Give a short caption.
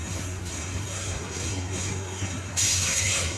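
Norfolk Southern double-stack intermodal train's loaded well cars rolling past close by.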